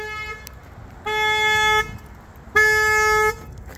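2018 Honda Ridgeline's horn honking over and over, set off by opening the truck up. It sounds in short, even blasts of one steady pitch, about one every second and a half.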